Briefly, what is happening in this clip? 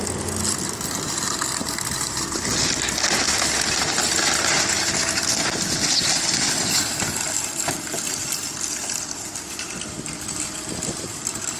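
Tracked excavator demolishing a house: its diesel engine runs under continuous crashing, cracking and crunching as the building's walls and timber are torn apart and fall.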